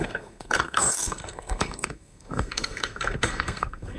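Handling noises: scattered clicks and knocks, with a brief hissing scrape about a second in.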